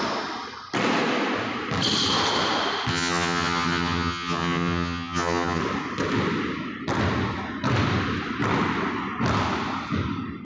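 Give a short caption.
Basketball bouncing and being dribbled on a hardwood gym floor: a run of sharp thuds at irregular spacing, each ringing out in the echo of the large hall.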